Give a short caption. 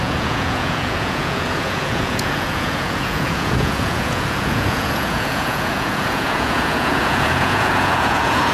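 Road traffic.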